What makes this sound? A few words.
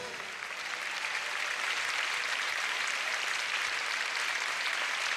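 audience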